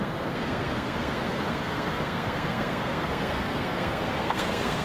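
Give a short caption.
Steady wash of ocean surf breaking on a sandy beach, with wind on the microphone.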